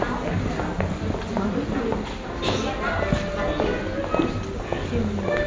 Der Leerstand spricht, Bad Orb - Complaints
While preparing his shop (putting out commodities) he states that the voice of the radio disturbs him. Binaural recording.